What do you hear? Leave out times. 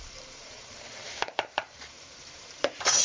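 Wooden spoon stirring flour-and-paprika-coated beef cubes in a plastic mixing bowl.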